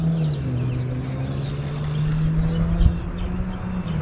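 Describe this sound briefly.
Birds chirping and calling around a pond over outdoor background noise.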